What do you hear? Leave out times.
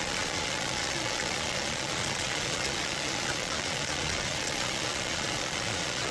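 A hand scraper scraping chemically softened old finish off a carved wooden trim piece.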